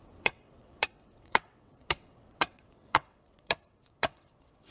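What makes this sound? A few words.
hatchet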